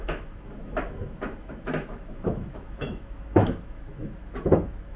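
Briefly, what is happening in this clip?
Irregular light knocks and clunks of things being handled on wooden display cabinets.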